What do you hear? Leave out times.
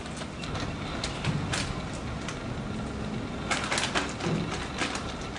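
Hands pressing and shaping raw minced-meat cutlets on a parchment-lined baking tray: scattered small crackles and clicks of the parchment paper and the handled meat.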